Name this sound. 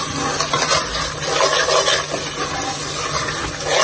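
stirring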